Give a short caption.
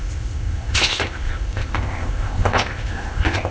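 A window shade's headrail being handled and pushed up into its mounting brackets: a few scattered clicks and knocks over a low steady rumble.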